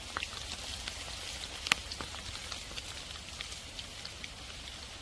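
Heavy downpour: steady hiss of pouring rain with many individual drops ticking close by, and one sharper, louder tap about one and a half seconds in.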